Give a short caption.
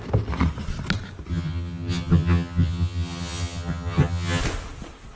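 Irregular rubbing, clicks and knocks of hands working in a dishwasher's base tray and lifting out the wet float disc that trips its micro switch, with low bumps of handling close to the microphone.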